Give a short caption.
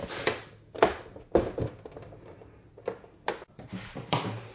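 Irregular plastic clicks, knocks and scrapes as the rear housing of a Dell U3415W monitor is pried loose from its frame and handled.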